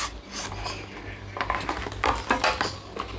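Cardboard packaging being handled: the ear-tip tray is slid and set back into its box. A soft rustle at first, then a run of sharp taps and scrapes in the middle.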